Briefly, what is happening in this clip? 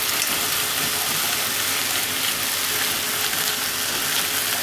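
Sliced onions and potato chunks sizzling steadily in a pot with fried bacon as they are stirred and turned with wooden cooking chopsticks.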